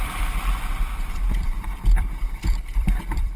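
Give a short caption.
Wind rushing over the helmet-mounted GoPro's microphone on a fast downhill mountain bike descent, over a heavy low rumble from the bumpy dirt trail.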